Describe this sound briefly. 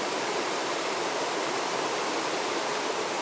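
Fast mountain stream rushing white over rocks and boulders, a steady, unbroken rush of water.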